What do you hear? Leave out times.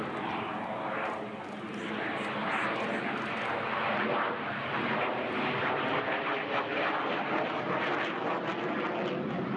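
A Yakovlev Yak-130's twin turbofan engines running loud and continuous as the jet manoeuvres through aerobatics. The jet noise is dense and unbroken.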